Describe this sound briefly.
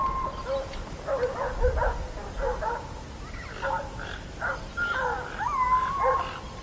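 A pack of boar-hunting dogs barking and howling, several voices overlapping, with a few drawn-out howls among the shorter barks.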